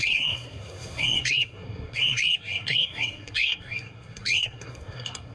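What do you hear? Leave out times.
Twenty-day-old cockatiel chicks giving short chirping begging calls while being hand-fed from a syringe, each call a quick bending note, repeated irregularly and often in quick runs of two or three.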